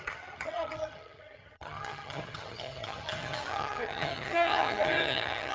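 Basketball dribbled on a hardwood gym floor, low bounces about a second apart, with several voices calling out over them. The sound breaks off briefly about one and a half seconds in.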